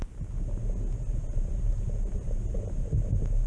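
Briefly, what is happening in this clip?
Wind buffeting and road rumble on an action camera's microphone while cycling: a steady deep rumble broken by irregular knocks and thumps.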